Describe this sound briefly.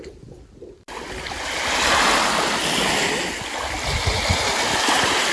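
Small lake waves washing up onto a sandy beach, with wind on the microphone.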